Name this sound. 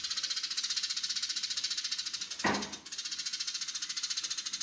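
sparrow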